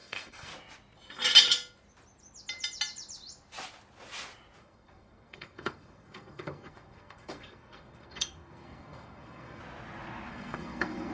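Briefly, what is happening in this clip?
Metal clinks and clunks of mower blades and bolts being handled, with several short bursts of a Ryobi cordless impact driver hammering as the blade bolts are run onto the mower deck spindles.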